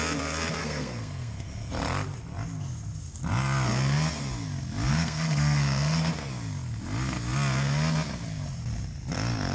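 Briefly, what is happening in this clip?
Quad bike (ATV) engine ridden hard, revving up and falling back again and again through throttle and gear changes.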